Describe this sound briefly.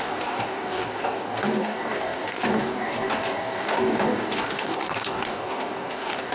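Kitchen handling sounds from home brewing.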